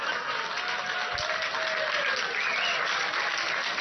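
An audience applauding: many hands clapping at once, the clapping growing denser about a second in.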